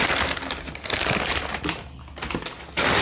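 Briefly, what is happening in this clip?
Plastic courier mailer bag crinkling in irregular bursts as a cardboard box is pulled out of it.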